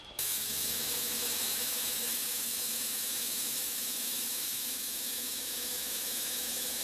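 Hypertherm Powermax30 AIR plasma cutter firing and cutting a hole through thin-wall stainless steel pipe: a loud, steady hiss of the arc and air jet that starts abruptly about half a second in and holds even.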